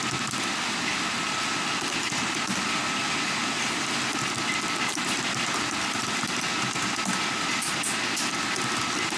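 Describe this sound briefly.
Typing on a computer keyboard: irregular runs of key clicks with pauses between them, over a steady background hiss.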